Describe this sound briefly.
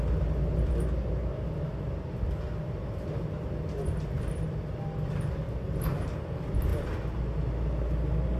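Cabin sound of a New Flyer XD60 diesel articulated bus under way: a low engine rumble.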